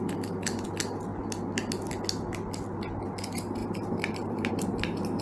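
Fishing reel being cranked by hand, giving a quick, irregular run of light mechanical clicks over a steady low hum.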